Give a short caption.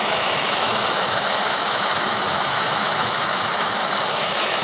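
Small handheld gas torch burning with a steady hiss as it heats a copper tube joint for soldering.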